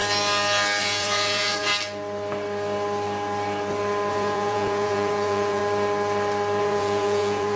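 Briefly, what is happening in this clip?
Jointer switched on, spinning up and running with a steady hum.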